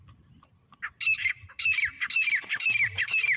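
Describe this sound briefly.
Grey francolin (teetar) calling.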